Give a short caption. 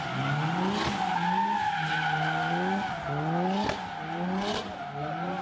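Tyres squealing continuously as a modified car drifts or spins.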